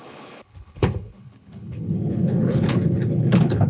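A camper van's sliding side door: a clunk about a second in as it unlatches, then a low rumble with small clicks as it rolls open along its track, growing louder toward the end.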